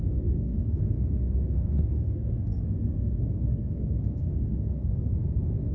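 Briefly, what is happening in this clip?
Steady low rumble of engine and airflow noise inside the cabin of an Airbus A320neo climbing after takeoff, heard from a window seat over the wing.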